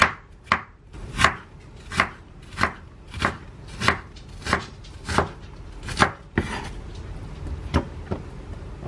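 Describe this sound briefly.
Chef's knife cutting on a wooden cutting board: soft, uneven cuts through raw salmon.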